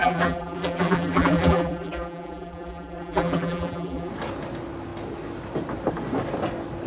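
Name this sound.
lumber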